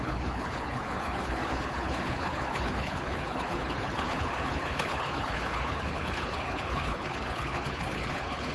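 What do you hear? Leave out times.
HO scale model freight train running along the track, a steady running noise with faint scattered clicks of the wheels on the rails.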